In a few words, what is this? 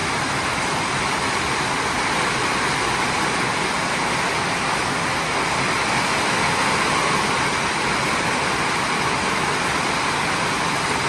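rain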